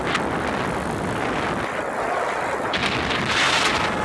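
Heavy wind buffeting on a phone microphone while riding in the open through traffic: a loud, rough rush. A steady high pitched tone joins near the end.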